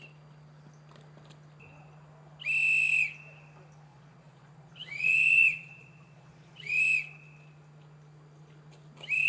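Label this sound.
whistle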